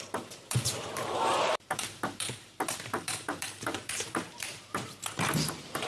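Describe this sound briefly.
Table tennis rallies.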